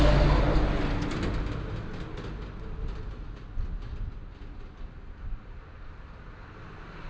田洋村, Minsheng Rd., Baozhong Township - Small village
Traffic sound, Taiwan's famous late singer's hometown(Teng Li-Chun)
1 March 2017, ~13:00